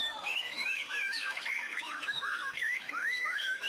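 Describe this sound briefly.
Many white-rumped shamas (murai batu) singing at once in a dense, overlapping chorus of whistles, chatter and trills, the crowded sound of a songbird contest.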